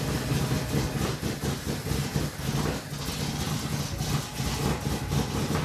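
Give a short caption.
Ford FE V8 engine of a 1973 Ford F100 running at idle with a steady, even sound, while the carburetor is being adjusted.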